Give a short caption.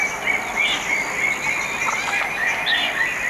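Pond-side wildlife chorus.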